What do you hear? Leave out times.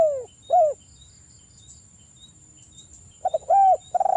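Spotted dove cooing.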